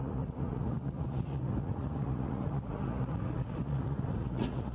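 Steady driving noise of a car heard from inside the cabin: a constant engine drone and tyre/road rumble picked up by a dashcam.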